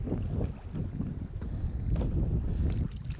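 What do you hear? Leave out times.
Wind rumbling on the microphone over choppy sea, with water slapping against a plastic kayak hull. Scattered small knocks and clicks throughout.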